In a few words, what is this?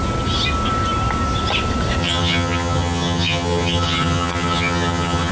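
bird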